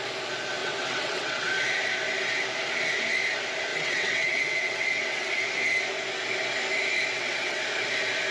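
Pedestal metal-cutting saw running and cutting steel bar stock: a loud, steady machine noise with a high whine.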